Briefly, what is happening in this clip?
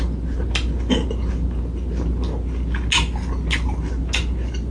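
A man chewing crunchy food, shrimp crackers and apple slices, close to the microphone: scattered crunches and mouth clicks.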